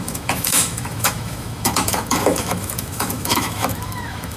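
Scattered small clicks and taps of hands working at a car's clipped-in body trim piece, feeling how it is fastened. The sharpest click comes about half a second in.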